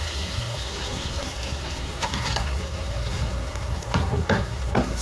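Beaten egg landing in a hot frying pan and sizzling: loudest as it first hits the pan, then settling to a steady frying sizzle. A few short sharp clicks come near the end.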